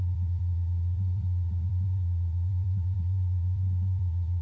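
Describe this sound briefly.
Steady low electrical hum with a faint, thin higher tone, unchanging throughout; no other sound.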